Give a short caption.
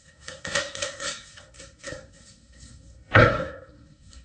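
A deck of tarot cards being shuffled by hand.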